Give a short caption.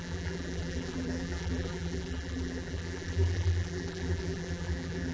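Can-Am Outlander 570 ATV engine running under way on a dirt trail.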